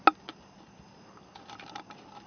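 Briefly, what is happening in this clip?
Fishing line being wound by hand back onto an aluminium drink can used as a reel.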